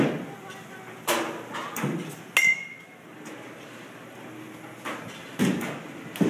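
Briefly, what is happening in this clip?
Batting-cage sounds.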